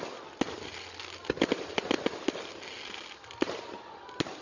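Aerial fireworks shells bursting: a string of sharp bangs at irregular intervals, several coming in quick clusters.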